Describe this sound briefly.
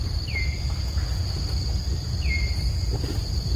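Forest ambience: a steady high insect drone.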